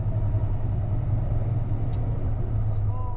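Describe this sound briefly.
Truck engine running while the truck drives through a yard, heard from inside the cab. There is a steady low rumble, and the engine pitch rises and falls a few times.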